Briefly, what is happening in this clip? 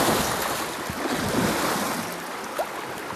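Rushing water of a shallow rocky rapid around a kayak's hull.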